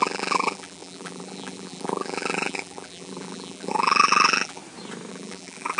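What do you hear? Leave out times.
Elderly cat purring while being petted.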